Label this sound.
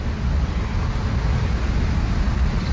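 ambience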